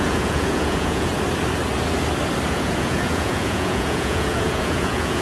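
Flash floodwater pouring into a subway station: a loud, steady rush.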